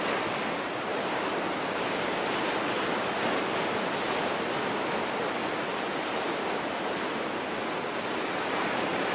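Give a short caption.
Ocean waves breaking and surf washing in: a continuous rushing, with several louder surges as waves crash.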